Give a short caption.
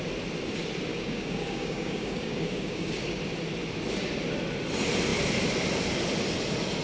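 Heavy machinery running in a large concrete hall: a steady rumble with a thin, steady high whine above it, and three louder bursts of hiss.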